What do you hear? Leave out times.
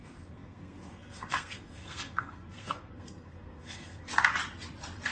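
Rocker-blade pizza cutter chopping through a pizza in a few fast, sharp strokes.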